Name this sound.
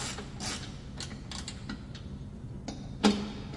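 ratcheting wrench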